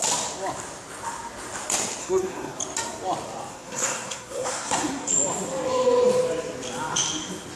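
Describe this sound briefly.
A badminton footwork drill on a tiled court.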